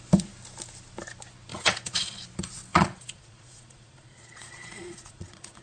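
A few light clicks and knocks of a plastic ink pad case being opened and an acrylic-block rubber stamp being tapped onto the ink pad, the loudest knock about two and a half seconds in.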